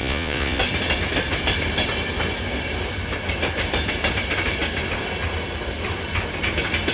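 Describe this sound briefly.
A train rolling past on the track, its wheels clacking over the rail joints.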